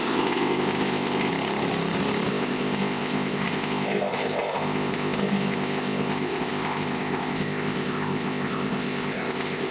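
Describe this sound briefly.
An engine running steadily at a constant speed.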